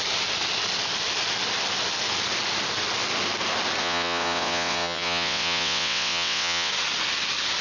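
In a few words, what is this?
rain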